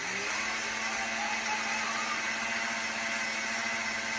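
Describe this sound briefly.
Countertop blender running steadily, pureeing a milk-and-fruit smoothie.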